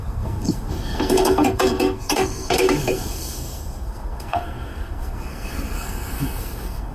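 Metal clicks and rattles from strap hardware handled against the wooden boat-loader ramp: a quick run of them lasting about two seconds, then a single sharp click.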